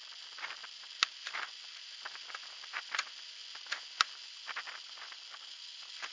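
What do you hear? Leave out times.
An old belt-driven drill press drilling through a steel pin: a faint steady high whine under irregular clicking and crackling as the bit cuts.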